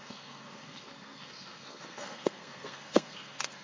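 Sharp crack of a cricket bat striking the ball about two and a half seconds in, with a lighter knock just before it and two faint knocks soon after, over steady outdoor background noise.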